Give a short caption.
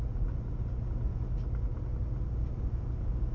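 Steady low drone of a 2015 Kenworth T680 semi truck cruising at highway speed, heard from inside the cab: engine and road noise, with a faint steady hum above it.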